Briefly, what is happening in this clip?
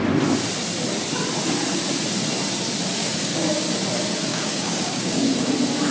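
Interior running sound of a Toronto Rocket subway car in the tunnel.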